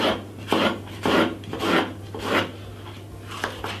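Kitchen knife slicing a yellow bell pepper on a wooden chopping board: five even cutting strokes about every 0.6 s, then two lighter cuts near the end.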